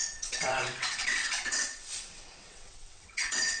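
A paintbrush clinking against a hard ceramic or glass paint dish, tapping and scraping as paint is mixed or the brush is rinsed. There is a run of light clinks over the first couple of seconds and another short run near the end.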